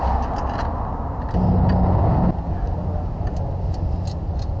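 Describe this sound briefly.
Hand tools working on bolts in a car's engine bay: scattered metallic clicks and clinks, with short runs of ratchet-wrench clicking.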